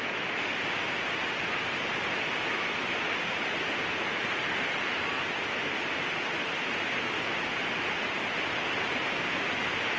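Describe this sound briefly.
Flood-swollen falls: muddy floodwater rushing over rocks into a high river, a steady loud rush of water with no let-up.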